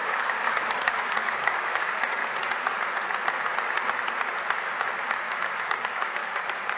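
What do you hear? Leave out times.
Audience applauding.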